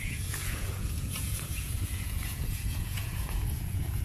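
Wood fire crackling under a grill grate: a few sharp, separate pops about once a second over a low steady rumble.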